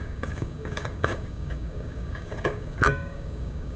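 A deck of oracle cards being shuffled and handled: scattered soft, crisp card flicks and rustles, with one loud sharp click about three seconds in.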